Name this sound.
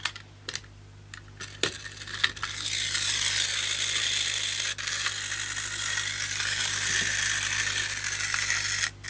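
clockwork motor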